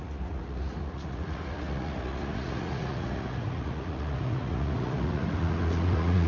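City street traffic, with a motor vehicle's engine hum growing steadily louder toward the end as it comes closer.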